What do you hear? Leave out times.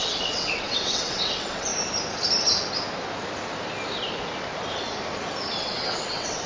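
Several wild birds singing and chirping: many short, high-pitched calls and trills over a faint steady hiss, with a few soft clicks.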